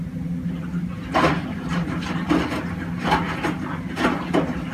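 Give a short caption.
Miele front-loading washing machine with its drum turning and a steady motor hum.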